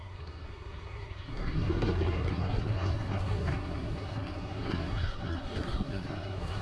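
Side-by-side UTV engine running, a steady low hum that gets louder about one and a half seconds in as the machine gets going, with a few knocks and rattles from the ride.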